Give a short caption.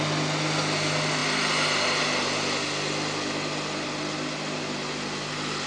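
Lawn tractor's Briggs & Stratton 16 hp opposed twin-cylinder engine running steadily as the tractor is driven.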